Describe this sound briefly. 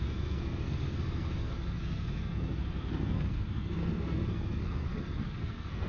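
Motorcycle engine running at a steady pitch under way, with wind and road noise throughout.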